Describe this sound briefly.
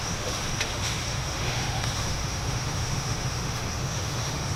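Insects trilling steadily in a high, pulsing tone over a low rumble, with a few faint clicks.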